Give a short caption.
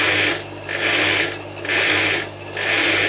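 Hotpoint HF8B593 washing machine drum turning slowly with a small load of cottons tumbling inside.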